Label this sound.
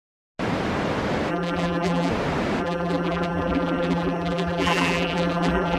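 water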